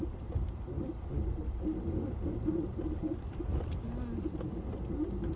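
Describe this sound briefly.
Toyota Hilux camper truck running slowly over a rough dirt track, heard from inside the cab: a steady low rumble with uneven rattling. The noise is a sign that the truck has a mechanical problem and needs repair.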